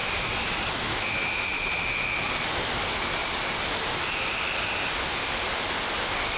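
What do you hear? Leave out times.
Steady rain falling.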